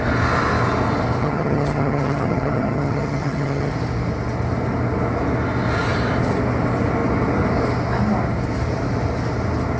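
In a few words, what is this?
breathing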